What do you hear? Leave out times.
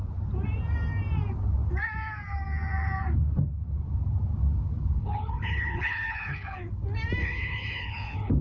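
Domestic cats meowing over and over, about nine long, wavering meows from more than one cat, some coming back to back, over a steady low hum. They are hungry cats calling for their breakfast.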